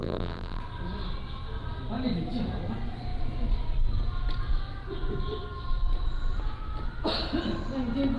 馬祖天后宮, Nangan Township - In the temple
Birds singing, In the temple